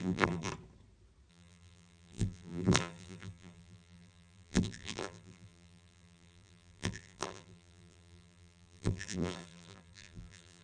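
Utility-knife blade cutting into a bar of soap, each stroke a short crisp crackling run as a slice breaks away. Five strokes, roughly two seconds apart.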